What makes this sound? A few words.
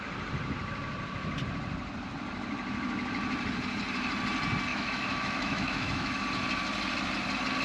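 bulldozer engine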